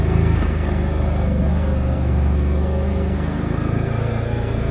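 Engine of a small off-road vehicle running at a steady pace while travelling along a snowy trail.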